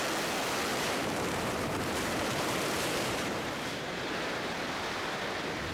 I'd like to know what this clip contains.
Sound effects > Other
Solo Skydive Interior plane freefall, descent under canopy and landing Recorded on SONY DCR-PC110 Video Camera